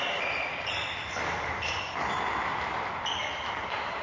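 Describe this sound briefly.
Footballs being kicked and bouncing in an echoing hall during youth football drills: a run of sudden thuds, with short high squeaks in between.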